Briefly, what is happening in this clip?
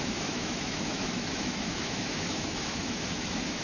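Rushing water of a small waterfall and a rain-swollen river, a loud, steady hiss.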